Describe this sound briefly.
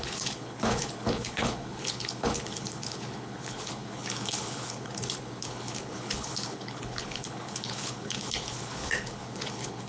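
A spatula stirring and mashing a thick cream cheese, onion and tomato mixture in a stainless steel bowl: soft squishing with irregular clicks and taps of the spatula against the metal, over a steady low hum.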